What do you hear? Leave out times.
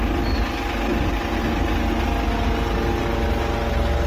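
Mercedes-Benz Sprinter 513 diesel engine running at a steady idle with a humming tone.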